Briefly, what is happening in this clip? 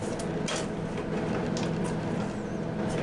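Case parts of an HP MediaSmart Server EX470 being handled and pressed closed by hand: scattered light clicks and taps.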